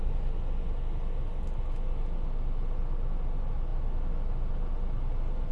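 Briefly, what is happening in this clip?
Steady car noise heard from inside the cabin: a constant low engine and road rumble with a faint steady hum.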